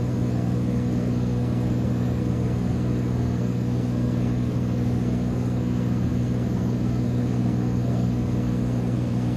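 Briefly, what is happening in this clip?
Beechcraft Bonanza V35B's six-cylinder Continental engine and propeller heard from inside the cabin in steady cruise: a loud, unchanging drone.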